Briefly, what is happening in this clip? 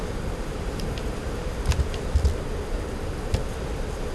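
Computer keyboard keystrokes: a few sparse, irregular key clicks over a faint steady hum.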